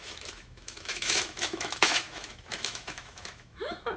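Gift wrapping paper crinkling and tearing as a small taped package is unwrapped by hand, with a sharp snap about two seconds in.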